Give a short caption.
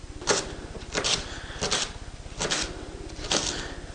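Kitchen knife chopping leeks on a wooden chopping board.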